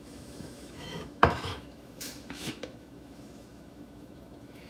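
Kitchenware handled on a counter: a glass bowl set down on a cutting board with one sharp knock about one and a half seconds in, then a few lighter clinks and scrapes.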